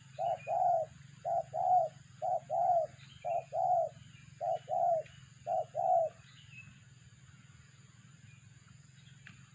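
Spotted dove (tekukur) cooing: six two-note coos, a short note followed by a longer one, about one a second, stopping a little past halfway.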